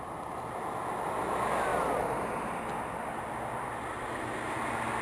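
Four jet engines of the Boeing 747 Shuttle Carrier Aircraft, with the space shuttle Endeavour on its back, flying past: a steady rushing noise that swells over the first two seconds and then holds.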